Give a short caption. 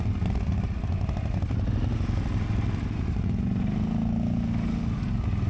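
CF Moto 520L ATV's single-cylinder four-stroke engine running.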